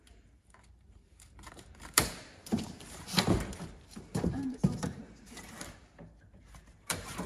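A wire basket and cardboard packing being shifted about inside a cardboard box: scattered knocks and scraping starting about two seconds in, busier near the end.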